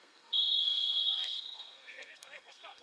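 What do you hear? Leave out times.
Referee's whistle.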